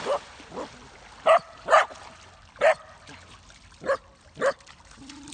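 A dog barking, about seven short, sharp barks spaced half a second to a second apart.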